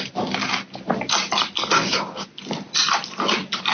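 A person eating naengmyeon, Korean cold noodles with cucumber in a chilled broth: wet slurps and chewing in short, irregular bursts.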